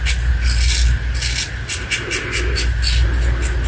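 Short, quick strokes of a King C Gillette double-edge safety razor with an Astra blade, scraping lathered stubble on the upper lip. The strokes are faint, several a second.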